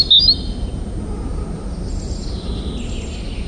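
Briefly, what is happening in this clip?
Small songbird singing.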